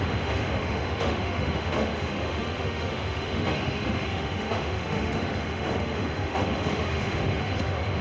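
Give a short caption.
Diesel-hauled passenger train on the move: steady rumble and wheel clatter over the rails.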